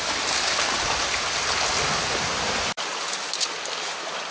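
Sea water washing against shoreline rocks: a steady rushing wash. About three seconds in it cuts abruptly to a quieter, steady outdoor hiss with a couple of faint short clicks.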